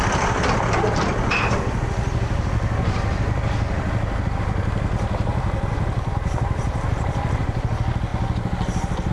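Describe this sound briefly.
Yamaha MT-15's single-cylinder engine running steadily while the motorcycle is ridden slowly over a broken, gravelly road.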